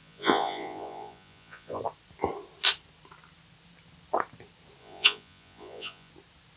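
A man sipping beer and swallowing, then tasting it with a few short, sharp mouth clicks and lip smacks, the loudest about two and a half seconds in.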